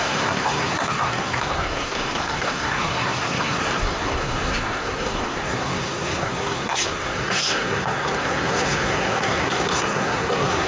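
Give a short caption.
Oyster fritters and battered fritters sizzling steadily in a large wok of hot deep-frying oil, with a few sharp knocks of a cleaver on a cutting board and metal utensil clinks.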